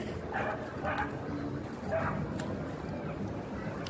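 A dog barking three short times over the murmur of passers-by talking.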